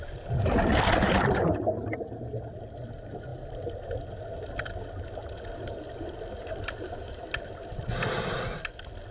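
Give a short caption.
Scuba regulator breathing underwater.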